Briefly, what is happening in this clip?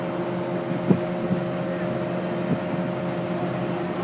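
Fire truck's diesel engine running steadily with an even droning hum. A few short knocks sound over it.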